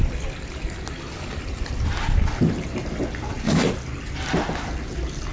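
Wet, soap-covered carpet being scrubbed and handled on wet concrete: irregular wet brushing and splashing sounds, with a sharp wet slap about four seconds in.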